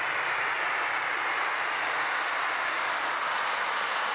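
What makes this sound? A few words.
jet airliner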